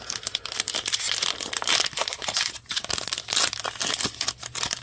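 Foil wrapper of a 2023 Donruss football card pack crinkling and crackling as it is torn open by hand, in quick uneven crackles with a sharp rip about three and a half seconds in.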